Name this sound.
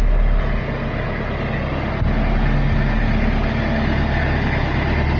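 engine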